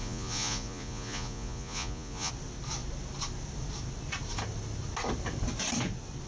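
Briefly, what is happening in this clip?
Grooming scissors snipping a dog's coat.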